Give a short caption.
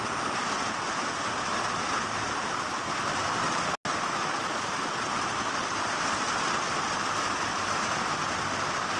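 Heavy typhoon rain pouring steadily onto wet pavement and a petrol-station canopy.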